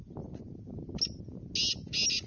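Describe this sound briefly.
Male black francolin calling.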